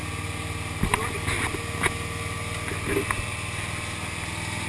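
Tow boat's engine running steadily under way, a constant low drone, with a few sharp knocks between about one and three seconds in.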